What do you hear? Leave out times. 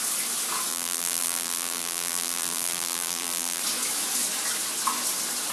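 A steady, even hiss throughout.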